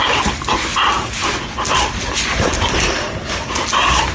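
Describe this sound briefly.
Boxer dog panting in short, irregular bursts while tugging on a rubber ring toy in a game of tug-of-war.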